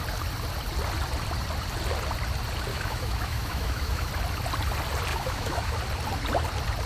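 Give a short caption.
Steady running and bubbling water in a turtle aquarium, with a low hum underneath and faint scattered ticks.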